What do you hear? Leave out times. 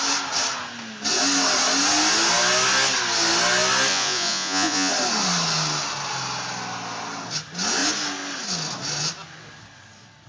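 Car engine held at high revs during a burnout, the rear tyres spinning and smoking on the pavement.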